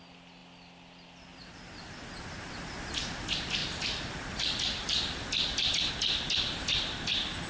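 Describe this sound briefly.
Eurasian nuthatch singing.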